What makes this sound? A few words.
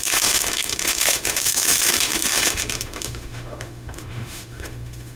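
foil wrapper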